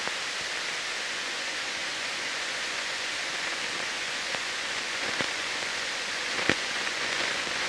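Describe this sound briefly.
Steady hiss with scattered clicks and pops, the surface noise of an old film soundtrack transfer.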